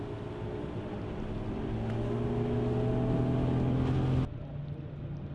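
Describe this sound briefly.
Bass boats' outboard motors running at speed across the water, their engine pitch sliding up and down as boats pass.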